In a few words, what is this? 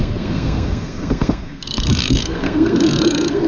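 fishing reel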